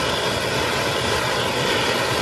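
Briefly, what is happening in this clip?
Steady roar of petrol sprayed from a row of electric fuel injectors burning in a big flame.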